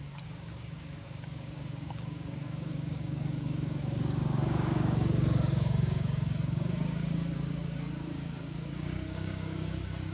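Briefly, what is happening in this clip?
A motor vehicle's engine passing by.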